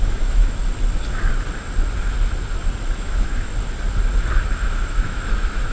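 Steady, muffled rumble of wind and water against a head-mounted action camera, with small swells of splashing, as a wading angler plays a striped bass on a fly rod. A faint, steady high tone runs underneath.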